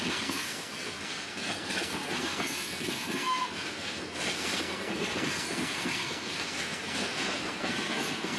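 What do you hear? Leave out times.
Freight train of tank cars rolling past, a steady rumble of steel wheels on rail with clicking as the wheels cross the rail joints.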